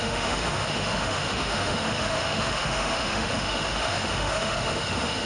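Motorcycle engine running steadily at highway cruising speed, mixed with wind and road noise.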